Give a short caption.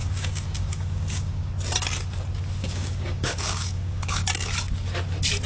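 Steel bricklaying trowels scraping mortar off boards and spreading it on concrete blocks: many short scrapes and metallic clinks over a steady low mechanical hum.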